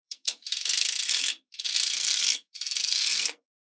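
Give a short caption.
Small magnetic balls clicking sharply as strips of them are snapped onto a wall built of the same balls, in quick clusters of clicks.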